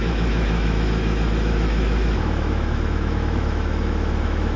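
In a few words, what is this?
car engine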